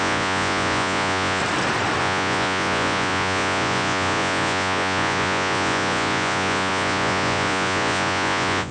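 Steady, even rushing of river water, which cuts off abruptly near the end.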